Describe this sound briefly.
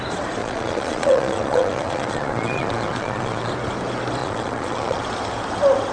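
An animal calling in the distance.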